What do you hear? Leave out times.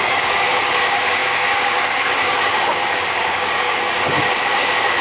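Large band saw mill running, a steady high whine and hum over a dense mechanical noise as logs are fed to the blade.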